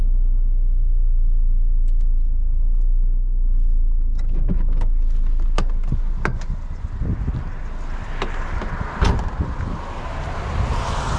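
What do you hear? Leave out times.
A run of clicks and knocks inside the car.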